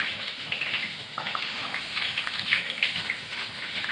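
Hot oil sizzling and crackling steadily in a deep pan as breaded chicken bites finish deep-frying to golden brown.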